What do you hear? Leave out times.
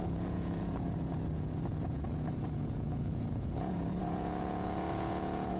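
Motorcycle engine running under way. Its pitch climbs with the throttle.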